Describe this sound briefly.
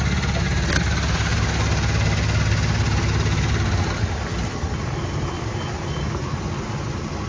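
Diesel running from a fuel-pump nozzle into a plastic jerrycan, over a steady low mechanical hum.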